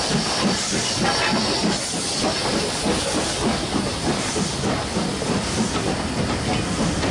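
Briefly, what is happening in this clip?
LMS 'Black Five' 4-6-0 steam locomotive passing close by.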